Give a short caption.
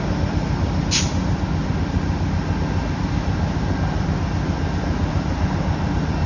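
Amtrak GE P42DC Genesis diesel locomotive idling, a steady low engine hum.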